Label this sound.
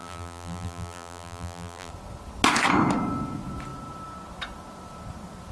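rifle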